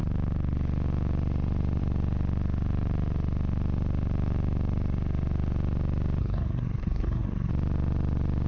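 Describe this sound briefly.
Steady low droning hum with no distinct events.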